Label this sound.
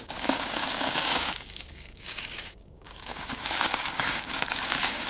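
packing stuffing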